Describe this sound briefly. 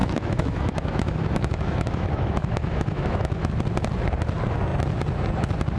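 Aerial fireworks display: a rapid, continuous barrage of shell bursts and crackling over a low, steady rumble.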